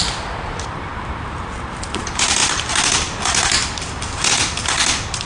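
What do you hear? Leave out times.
Airsoft rifles firing.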